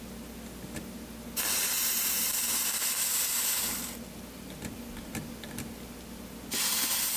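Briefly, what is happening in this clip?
Hakko FX-601 soldering iron tip sizzling as it is run over fluxed solder bead lines on stained glass. The hiss comes in three bursts.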